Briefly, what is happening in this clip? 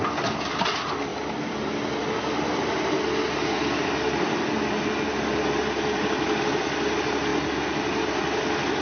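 Heavy truck or construction machinery engine running steadily.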